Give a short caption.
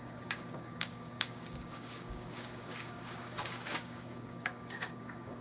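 Metal parts of a Norinco SKS rifle being stripped and handled on a towel-covered bench: scattered small clicks and clinks.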